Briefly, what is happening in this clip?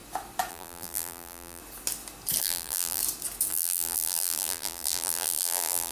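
Foil wrapper of a Topps Fire baseball card pack crinkling and tearing as it is pulled open by hand. After a couple of soft clicks.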